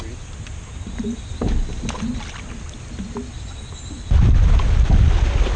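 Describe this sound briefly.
Low rumbling noise on an open boat, typical of wind buffeting the microphone and water slapping the hull, with scattered knocks.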